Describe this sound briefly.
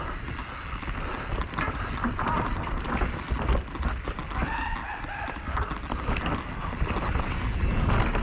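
Mountain bike descending fast on dry dirt singletrack, recorded on a helmet-mounted GoPro Hero 8: steady wind rush on the microphone over tyre noise and the rattle and knocks of the bike over roots and rocks.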